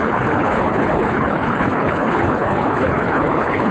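Audience applauding, a loud dense clatter of many hands that holds steady throughout.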